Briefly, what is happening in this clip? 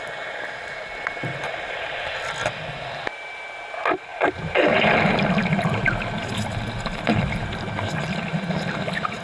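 Underwater bubbling and gurgling around a diver.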